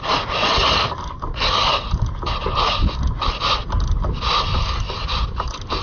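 Two-stroke engine of a 1980 Harley-Davidson golf cart being turned over by hand with its head off, giving irregular bursts of mechanical creaking and scraping as the piston, belt and pulleys move. The engine is still stiff and hard to turn.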